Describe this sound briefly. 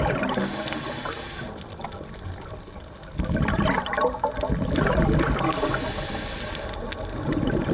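Scuba diver breathing underwater through a regulator: short hissing inhales alternating with longer bursts of bubbling, gurgling exhalation, repeating over several breaths.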